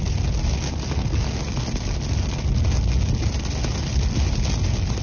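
A car driving: a steady low rumble of road and wind noise, with a hiss on top.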